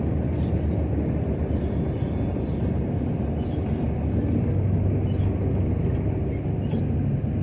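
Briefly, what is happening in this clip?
Diesel engines of a SANY crawler excavator and a farm tractor running while mud is loaded.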